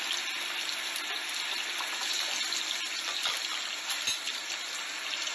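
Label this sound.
frying food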